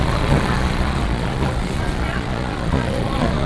東興市場, North Dist., Taichung City - Walking through the market
Walking through the market, From the outdoor market into the indoor market, Traffic sound, Many motorcycles
Taichung City, Taiwan, 22 March 2017, 10:37